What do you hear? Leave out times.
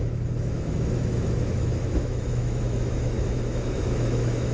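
ATR 72-500 turboprop's two Pratt & Whitney PW127 engines and six-blade propellers at takeoff power, heard from inside the cockpit as a loud, steady low propeller drone with engine and airflow noise over it through the takeoff roll and liftoff.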